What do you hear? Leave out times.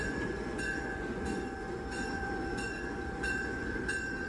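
Passenger train of Southern Pacific coaches and a diesel locomotive rolling slowly past on the rails, with a steady high wheel squeal over the rumble.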